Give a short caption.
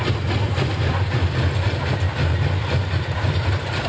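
Small narrow-gauge Orenstein & Koppel 0-8-0 tank steam locomotive working a train of empty cane wagons, giving a steady run of exhaust and rail noise that slowly gets quieter as it draws away.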